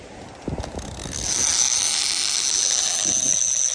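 Drag of a large conventional big-game fishing reel screaming as a hooked fish peels line off it: a steady high whine that builds in over the first second and a half. A few handling knocks come just before the whine.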